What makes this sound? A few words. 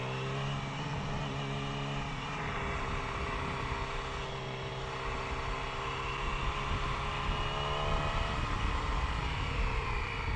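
motorcycle engine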